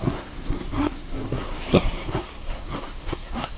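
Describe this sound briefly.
Close-up eating sounds of a pink frozen block coated in green powder being bitten and chewed: irregular crisp crunches and crackles with chewing between them.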